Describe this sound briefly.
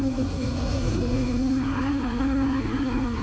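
Tow truck's engine running steadily with a loud, constant droning whine.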